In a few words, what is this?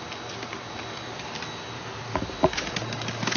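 dog claws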